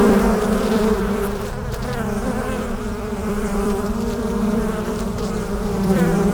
Friedhof Columbiadamm, Berlin - busy bees
Berlin, Alter Garnisonsfriedhof, cemetery, busy bees on a sunny afternoon in early spring
(Sony PCM D50, Primo EM172)